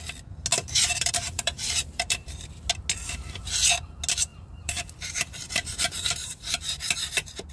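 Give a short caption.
Rag and a thin tool wiping and scraping grease and grime out of a BMW 120i's gearbox bellhousing. The sound is scratchy rubbing in irregular bursts, with small clicks against the metal casing.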